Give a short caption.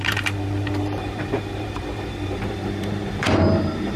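Countertop microwave oven running with a steady hum.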